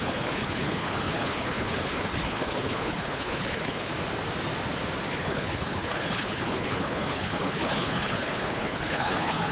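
Flood-swollen river rushing steadily: a loud, even wash of fast-flowing water.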